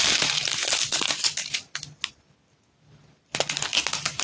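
Small plastic zip bags of diamond painting drills crinkling and crackling as they are handled and sorted. The handling is broken by about a second of dead silence just past the midpoint.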